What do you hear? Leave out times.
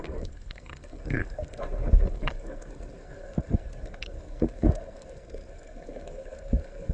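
Water sloshing and gurgling around a camera carried underwater while snorkelling.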